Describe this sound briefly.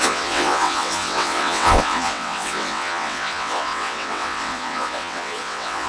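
Shallow forest stream running over rocks, a steady rushing burble of water, with several brief sharp knocks scattered through it.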